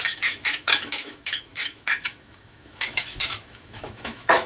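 A spoon clinking against a small glass bowl as ghee is scraped out into a frying pan: a quick run of light clinks, a few more about two and a half seconds in, and a last one near the end.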